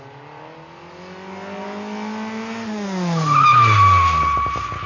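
Car engine climbing in pitch as it accelerates, then dropping steeply in pitch as it passes. A steady high squeal sits over the loudest part, and the sound fades with a rapid crackle.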